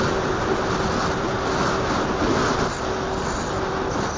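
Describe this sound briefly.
Wind rushing over a camera on the nose of a foam RC plane in flight, with the steady whine of its electric motor and propeller; the low part of the whine drops out and comes back several times.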